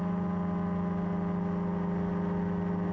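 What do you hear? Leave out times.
Tandem paramotor trike's engine and propeller running through the takeoff roll and climb-out, with a steady, even drone.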